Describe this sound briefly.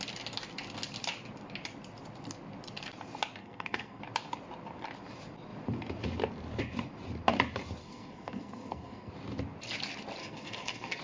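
Plastic pouch crinkling as powdered drink mix is poured into a plastic shaker bottle of water, with sharp clicks and knocks of the plastic.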